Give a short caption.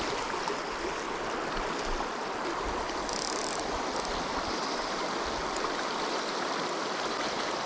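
River water rushing steadily over small rapids, with several short, high hisses scattered through it.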